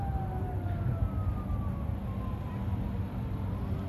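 An emergency-vehicle siren wailing, its pitch gliding slowly down and starting to rise again near the end, over a steady low rumble.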